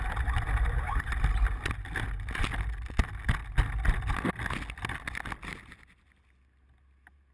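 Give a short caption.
Off-road RC car driving over rough ground, a loud rattling and scraping noise of the tyres and chassis that comes in spurts.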